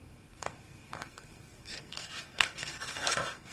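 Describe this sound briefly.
Page of a hardcover picture book being turned by hand: paper rustling and sliding in short scrapes.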